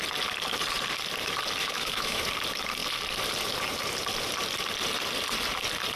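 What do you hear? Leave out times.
Seasoned chunks of bass frying in hot oil in a stainless steel pan, a dense, steady sizzle and crackle. It starts suddenly as the first piece goes into the oil.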